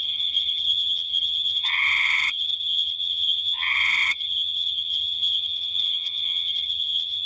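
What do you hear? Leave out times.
Gray tree frog calling: six short, loud trills at irregular spacing, with fainter trills from other gray tree frogs in between. A steady high-pitched drone runs underneath.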